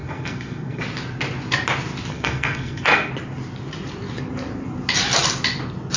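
Flip-flop footsteps on a tiled floor: a few scattered clicks and slaps, the sharpest about three seconds in, and a short scuff about five seconds in.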